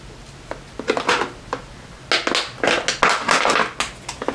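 Thin plastic water bottle crinkling and crackling as scissors are pushed into it to cut a hole: a few light clicks at first, then a dense run of sharp crackles from about halfway through.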